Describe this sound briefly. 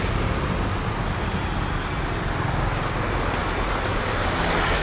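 Steady rumble of road traffic, an even low noise with no single vehicle standing out.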